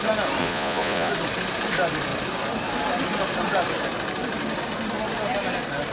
Unnamed Road, Ségou, Mali - outdoor sewing in Segou
outdoor sewing in Segou
11 December